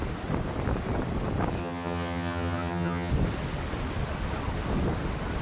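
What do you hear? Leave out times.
Wind buffeting the microphone over surf washing onto the shore of the Sea of Azov: a steady, rough rush of noise.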